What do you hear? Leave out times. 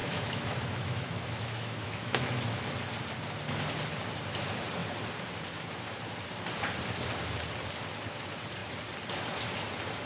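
Heavy rain falling steadily.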